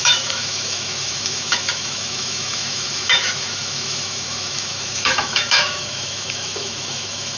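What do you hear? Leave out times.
Butter sizzling in a hot frying pan around halved cauliflower, while a spoon repeatedly knocks and scrapes against the pan as the butter is spooned over to baste it. The knocks come irregularly.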